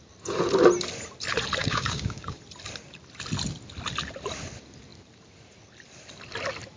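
Shallow muddy water splashing and sloshing in short, irregular bursts as a person wades through it and handles things in the water.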